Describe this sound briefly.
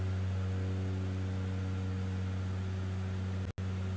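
Propeller aircraft's engines and propellers droning steadily, heard from inside the cabin: a loud, deep hum with a steady tone on top.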